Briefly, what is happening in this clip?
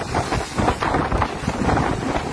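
Strong wind buffeting the microphone over the wash of open sea around a boat, a dense, gusting rush.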